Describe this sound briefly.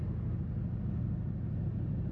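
De Havilland Beaver floatplane's radial piston engine and propeller droning steadily, heard from inside the cabin.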